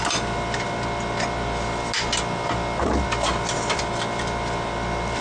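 Scattered clicks and light knocks as a computer power supply's steel case, wiring and circuit board are handled and worked apart by gloved hands, with a louder knock about three seconds in. A steady hum runs underneath.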